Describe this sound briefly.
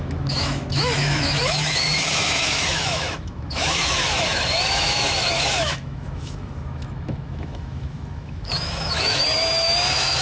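Cordless drill boring a hole through a plastic aero side skirt with a twist bit, run in three spells with pauses between.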